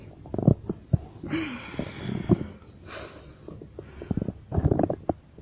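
Rustling and knocks close to a phone's microphone as it is handled, in several short bursts with clusters of sharp clicks.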